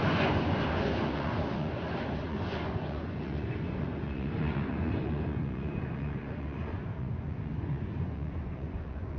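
The twin turbofan engines of an Embraer E175 regional jet rolling down the runway: a loud, steady rush of jet noise that slowly fades as the aircraft moves away, then cuts off abruptly near the end.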